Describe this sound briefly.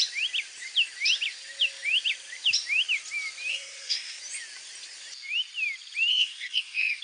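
Black-faced tanager singing.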